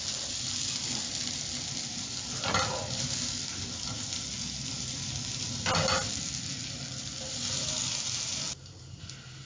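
Sausage slices and bell peppers sizzling in a hot frying pan while a slotted spatula scrapes them out of the pan, with louder scrapes about two and a half and six seconds in. The sizzling cuts off suddenly near the end.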